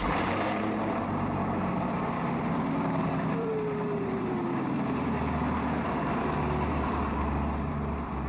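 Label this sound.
car engine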